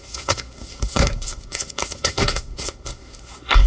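A deck of tarot cards being shuffled by hand: a run of short, quick card riffles and snaps. About three-quarters through comes a single louder knock as a card or the deck is put down on the table.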